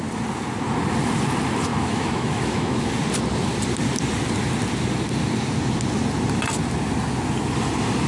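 Steady rushing, rumbling wind noise on the microphone in a strong onshore wind. A single faint click sounds about six and a half seconds in.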